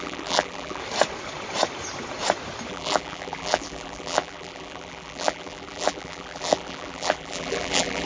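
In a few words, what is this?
cleaver chopping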